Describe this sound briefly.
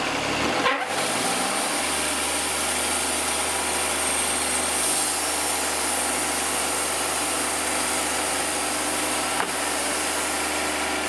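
Wood-Mizer portable band sawmill running as it saws walnut logs.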